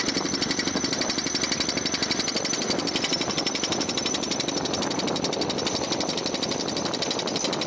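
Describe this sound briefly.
Tracked hydraulic post pile driver's hammer pounding a steel post into the ground with a loud, continuous stream of rapid blows.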